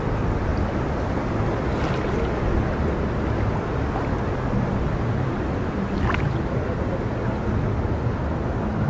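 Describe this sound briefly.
Steady outdoor wash of wind on the microphone and shallow seawater lapping around people standing in it.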